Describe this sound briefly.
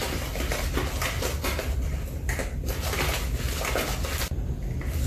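Wire whisk stirring thick carrot cake batter in a mixing bowl.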